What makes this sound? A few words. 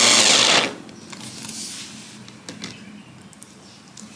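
food chopper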